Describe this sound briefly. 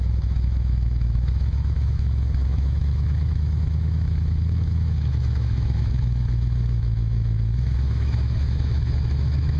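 Dodge Power Wagon's engine running at low speed as the truck crawls through mud, its pitch rising and falling with the throttle.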